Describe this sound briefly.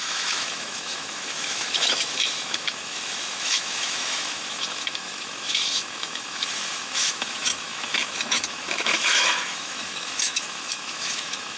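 Plastic food sachets crinkling and rustling as they are handled and torn open, in irregular short bursts.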